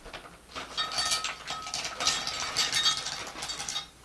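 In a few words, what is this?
candy melts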